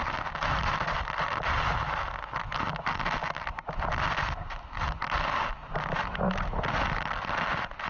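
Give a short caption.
Steady roar of a monsoon waterfall's rushing water.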